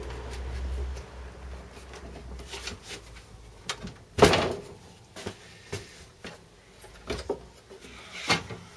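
Knocks and clunks of a sliding mitre saw being adjusted by hand, with the loudest knock about four seconds in and several smaller ones after it.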